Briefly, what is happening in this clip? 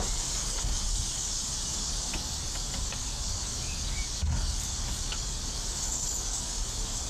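Gloved hands wiping a steering wheel with a cloth: faint rubbing and small knocks.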